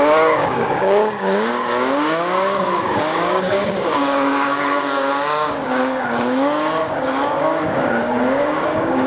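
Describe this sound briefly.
BMW E46 M3's inline-six, uncorked by headers, no catalytic converters and a Gruppe M exhaust, revving up and down over and over while drifting, with tyre squeal from the spinning rear wheels.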